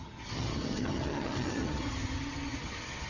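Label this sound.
sewing machine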